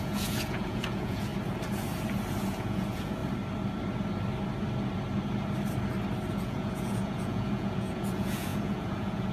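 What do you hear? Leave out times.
An HB pencil writing on a lined notepad, with faint intermittent scratches of the graphite on paper over a steady background hum holding a low drone and a couple of faint tones.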